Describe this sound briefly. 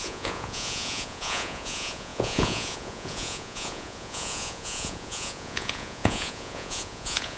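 Aerosol spray can of white lacquer spraying in many short bursts, a quick hiss each time the nozzle is pressed.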